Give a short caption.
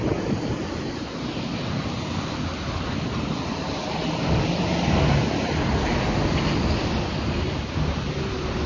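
Road traffic on rain-wet streets: a steady hiss of tyres on wet asphalt mixed with the engine noise of cars and a city bus.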